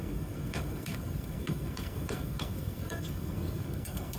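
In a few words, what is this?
spoon and bowl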